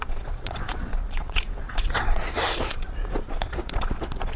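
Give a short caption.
Close-miked eating sounds: a person biting and chewing cake.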